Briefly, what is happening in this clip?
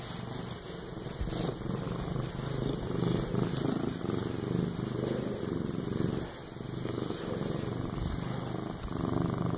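Domestic tabby cat purring steadily while its belly is stroked, a low continuous rumble, with faint rustling of fur and handling on the microphone.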